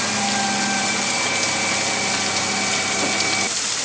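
A steady engine drone over a broad hiss, cutting off about three and a half seconds in and leaving the hiss.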